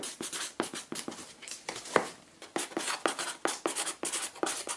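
Handwriting with a pen on a cardboard box: a quick, irregular run of short scratching strokes.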